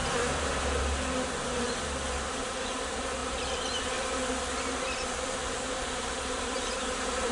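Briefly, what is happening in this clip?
Steady buzzing of a large swarm of honey bees crowding at a hive entrance as the swarm is hived and walks in.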